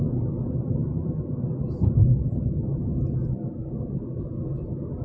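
Road and engine noise inside a moving car's cabin at highway speed: a steady low rumble, with a brief louder thump about two seconds in.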